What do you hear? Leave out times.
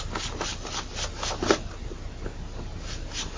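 Metal lens spanner wrench turning the front-element retaining ring of a Nikon Nikkor 24-85mm VR lens.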